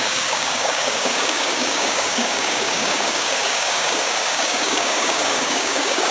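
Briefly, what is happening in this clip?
Shallow Coliban River water running over and between rocks: a steady rush of flowing water that grows a little louder.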